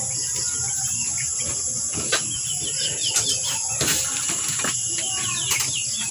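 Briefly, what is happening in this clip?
Birds chirping over a steady high-pitched hiss.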